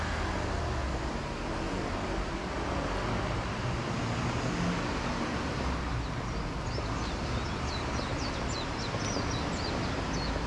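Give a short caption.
Steady city street ambience dominated by the rumble of road traffic.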